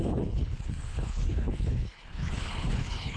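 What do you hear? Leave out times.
Brushless electric motor of a Team Associated Hoonitruck RC car whining repeatedly, rising and falling in pitch as the throttle is opened and released during fast runs. Loud stretches of low rushing noise come and go underneath.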